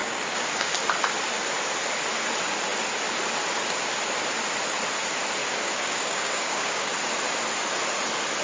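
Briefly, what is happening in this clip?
Steady rush of a rocky stream and waterfall, the water flowing and splashing over stones.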